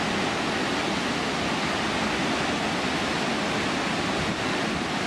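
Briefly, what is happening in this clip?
McArthur-Burney Falls: water pouring and splashing down a mossy rock face in many streams, a steady loud rush.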